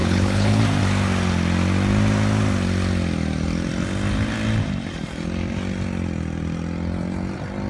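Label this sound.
ATV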